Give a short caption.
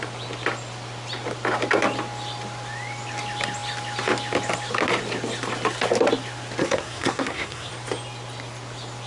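An Airedale puppy plays with a plastic tub of water on wooden deck boards: irregular knocks, clatters and splashes as the tub is pawed, dragged and lifted in its mouth.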